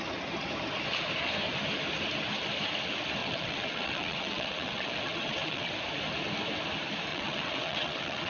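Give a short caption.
Muddy floodwater rushing steadily through a gap in a field channel's bank, a continuous gushing.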